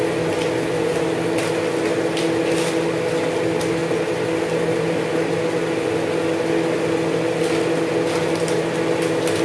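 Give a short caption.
A steady low mechanical hum.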